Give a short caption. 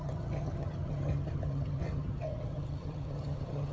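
Steady low rumble of a car driving along a highway, heard from inside the cabin: engine and tyre road noise.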